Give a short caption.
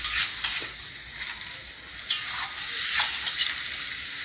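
Metal spatula scraping and stirring onion-tomato masala around a kadai, with many sharp scrapes against the pan. The paste sizzles steadily in oil as it is fried down after chilli-turmeric water was added.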